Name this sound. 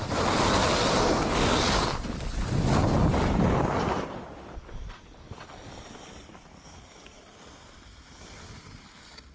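skis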